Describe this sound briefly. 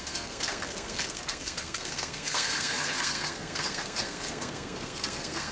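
Advancing a'a lava flow: chunks of cooled crust cracking and tumbling with rapid glassy clinks and crackles.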